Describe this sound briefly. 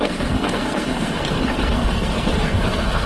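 Mountain bike riding over a rough dirt trail: continuous tyre and ride rumble, with scattered clicks and knocks as the bike rattles over the ground.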